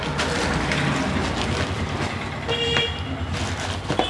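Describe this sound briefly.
Road traffic in the background, a vehicle's noise swelling and fading.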